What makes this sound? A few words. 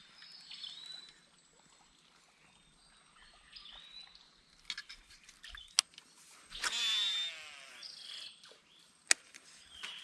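animal call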